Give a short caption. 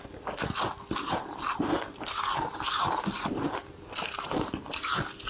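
Close-miked biting and chewing of crunchy white ice, a dense run of irregular crisp crunches.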